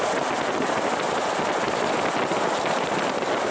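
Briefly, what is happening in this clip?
Steady road and wind noise from a moving car, with wind buffeting the microphone.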